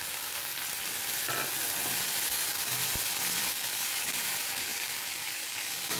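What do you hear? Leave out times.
Soaked white peas hitting hot mustard oil in a metal kadhai and sizzling.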